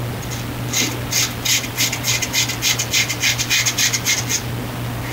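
3D-printed injector razor with a Schick injector blade scraping through lathered stubble in a quick run of short, faint strokes, about five a second, with a few more strokes near the end.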